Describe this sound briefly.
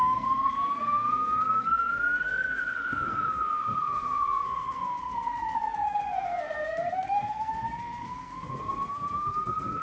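Iveco Daily light fire engine running as it pulls out.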